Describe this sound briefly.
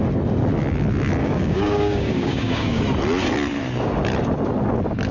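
Motocross bike engines running on a dirt track.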